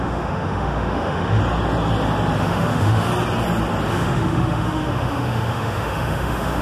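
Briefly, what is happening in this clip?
Steady low rumble and hiss of motor vehicles.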